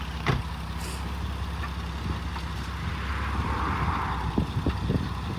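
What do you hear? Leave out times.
2005 Honda Odyssey's 3.5-litre V6 idling with a steady low drone, its exhaust rusted through with a hole just past the manifold.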